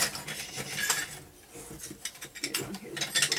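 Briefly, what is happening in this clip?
Rummaging through packing materials and ceramic pieces.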